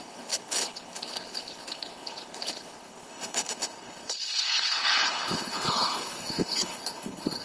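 A single .243 rifle shot about four seconds in: one sharp crack, then about a second and a half of rolling echo that sinks in pitch. Faint insect chirping comes before it, and irregular clicking and rustling near the end.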